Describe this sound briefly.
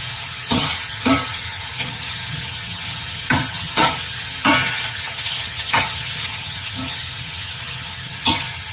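Cut pappadam pieces frying in oil in a stainless steel pan, with a steady sizzle. A slotted metal spatula scrapes and clinks against the pan about a dozen times at an uneven pace as the pieces are stirred.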